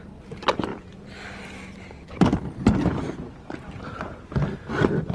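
Luggage being handled and loaded into a car's trunk: a sharp click about half a second in, rustling, then several knocks and thumps of bags landing.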